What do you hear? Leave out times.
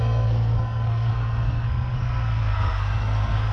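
Diesel engine of a John Deere 270 skid steer on Loegering VTS tracks running steadily while it spreads asphalt millings.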